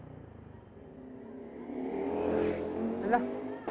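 Motorcycle engine sound swelling from about a second in to a peak a little past halfway, then easing off, as a bike comes close by on the street.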